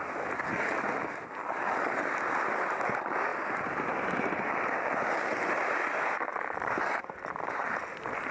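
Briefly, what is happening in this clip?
Skis scraping and chattering over hard, icy moguls on a steep descent, mixed with wind rushing over a helmet-mounted microphone; the noise swells and drops with each turn.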